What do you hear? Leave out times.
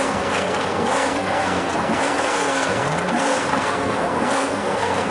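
Car engines revving over and over, their pitch climbing and dropping, with more than one engine overlapping.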